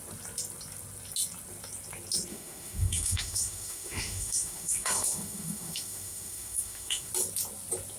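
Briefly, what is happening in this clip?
Bread slices frying in hot oil, with irregular crackles and pops of spattering oil, and the clink of a steel slotted skimmer against the pan.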